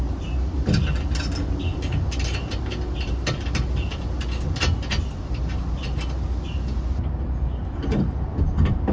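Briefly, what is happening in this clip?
Handling noise of yellow 12/2 Romex cable and a cable clamp being worked into a metal electrical ceiling box: irregular clicks, scrapes and knocks of metal and plastic.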